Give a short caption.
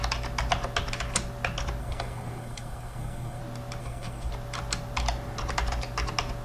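Typing on a computer keyboard: faint, irregular key clicks over a steady low hum.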